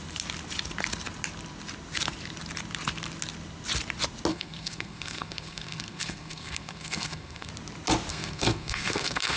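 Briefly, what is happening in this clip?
Hands kneading and stretching black butter slime, softened again with lotion, on a tabletop: scattered sticky clicks and crackles as the slime is pressed and pulled.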